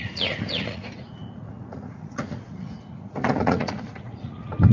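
Window glass and regulator being handled inside a car door as the glass is freed from the regulator's loosened clamp. There are a few short squeaks in the first second, a scrape about three and a half seconds in, and a louder thump near the end.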